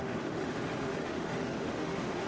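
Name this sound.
blow torch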